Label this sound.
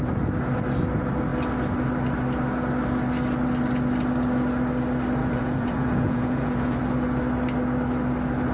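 ratchet wrench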